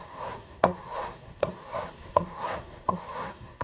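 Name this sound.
leather strop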